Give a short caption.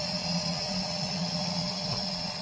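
Burnham Alpine gas boiler's combustion blower running steadily during the pre-ignition stage.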